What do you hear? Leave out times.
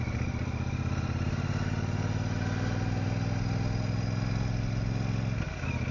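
Royal Enfield Super Meteor 650's 648cc parallel-twin engine and exhaust running steadily as the motorcycle rides along a street.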